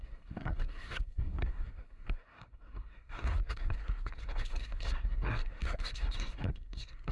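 Knocks and rubbing as the action camera is handled, then from about three seconds in skis scraping over packed snow on a downhill run, with wind rumbling on the camera's microphone.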